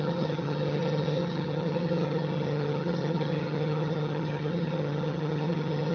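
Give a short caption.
Reef aquarium's pumps and circulation equipment running with a steady, unchanging hum and hiss.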